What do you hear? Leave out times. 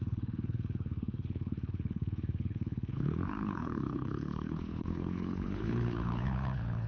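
Dirt bike engine idling with an even, steady pulse.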